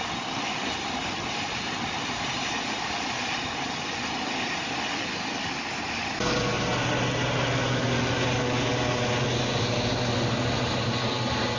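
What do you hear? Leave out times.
Helicopter turbine engine and rotor running, a steady rushing noise.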